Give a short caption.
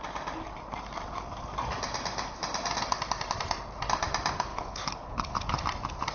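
Airsoft guns firing on full auto.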